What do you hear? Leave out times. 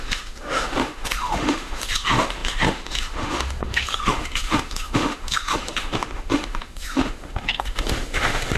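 Shaved ice coated in milk powder being bitten and chewed: a continuous run of sharp, frequent crunches as frozen chunks break between the teeth.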